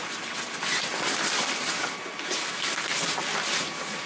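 Rustling of a cloth dust cover as it is pulled off a mixing console, with louder swishes about a second in and again around three seconds in.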